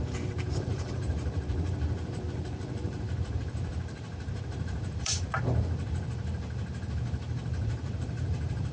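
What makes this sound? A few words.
button click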